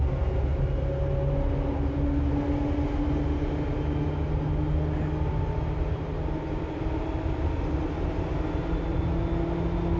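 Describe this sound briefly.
Seibu 2000 series electric train heard from inside the car, accelerating. The whine of its DC traction motors and gears rises slowly in pitch as speed builds, over a steady rumble of wheels on rail, and grows gradually louder.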